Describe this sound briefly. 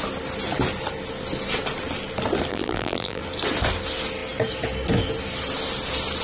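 Handling noises as a JioDive VR headset and its packaging are unboxed: rustling and a few scattered knocks.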